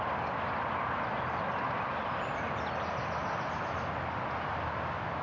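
Steady outdoor background noise, an even rush with no clear single source, with a few faint high chirps in the middle.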